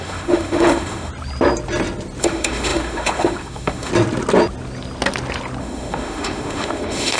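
Dry sticks cracking and knocking irregularly as they are fed into a wood fire under a grill, with water lapping at the shore.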